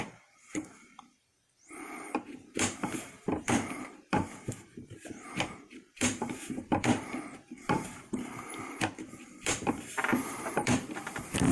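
Mossberg pump-action shotgun's action worked back and forth several times, giving a string of sharp metallic clicks and short sliding sounds. Its worn feed parts have been freshly filed to new angles so the shells can pass into the elevator.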